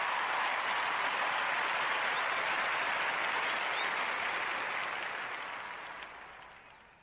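Applause, a dense even clapping that fades out steadily and ends about seven seconds in.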